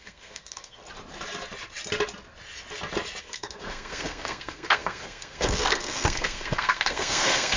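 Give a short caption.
Spinning reel being cranked to bring in a hooked lake trout, the reel's gears clicking and ticking under the hand.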